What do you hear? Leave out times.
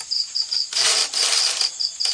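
Wooden, foam-lined beehive box being opened by hand.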